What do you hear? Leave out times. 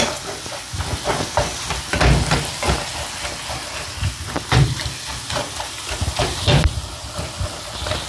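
Ground beef frying in a skillet with a low sizzle, stirred and broken up with a plastic spatula that scrapes and taps against the pan in many short clicks.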